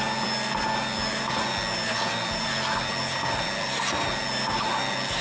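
Electric hand beater running steadily, its whisk beating thick custard and milk in a steel bowl, with light clicks now and then.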